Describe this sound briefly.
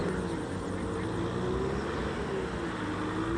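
Kubota M6040 tractor's four-cylinder diesel engine running as it pulls a loaded trailer.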